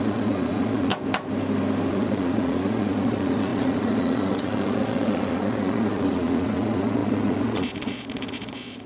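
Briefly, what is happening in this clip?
Electric welding set humming steadily.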